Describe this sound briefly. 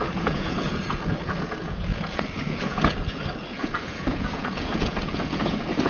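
Mountain bike riding down a rocky dirt trail: tyres rolling and knocking over rock and roots, with the bike rattling.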